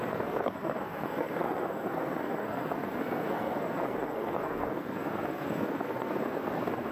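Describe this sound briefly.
Air rushing over the microphone of an RC plane's onboard camera in flight, with a faint steady high whine from its electric motor.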